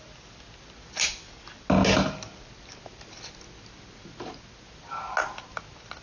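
Kitchen scissors snipping through a raw geoduck siphon with a sharp click, then a heavy knock about two seconds in as the shell is set down on the platter; another sharp click comes a little after five seconds.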